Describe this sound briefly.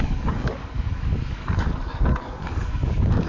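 Wind buffeting an action camera's microphone as a mountain bike rides dirt singletrack, with tyre noise on the dirt and frequent knocks and rattles from the bike over bumps.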